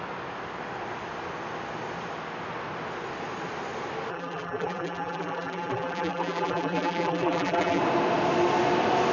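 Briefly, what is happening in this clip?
NJ Transit Arrow III electric multiple-unit train passing along the platform: wheels rumbling on the rails with a wavering motor whine.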